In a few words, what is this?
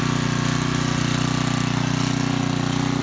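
generator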